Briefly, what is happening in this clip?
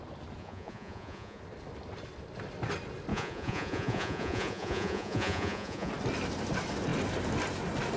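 Great Northern Alco S1 switcher No. 11, with its six-cylinder McIntosh & Seymour 539 diesel, approaching.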